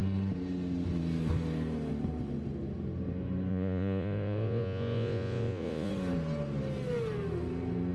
West Kingsdown, UK - World Super Bikes 2000 ... superbikes ...
World Super Bikes warm up ... Brands Hatch ... Dingle Dell ... one point stereo mic to mini-disk ...
Longfield, UK, 15 October 2000